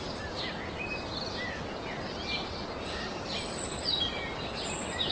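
Outdoor ambience: a steady faint hiss with small birds chirping briefly here and there.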